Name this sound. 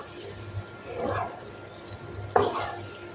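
stirring food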